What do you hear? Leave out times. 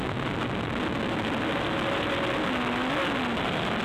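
Model aircraft's engine heard through its onboard camera's microphone: a loud, steady droning buzz mixed with wind rush, its pitch shifting up and down through the flight.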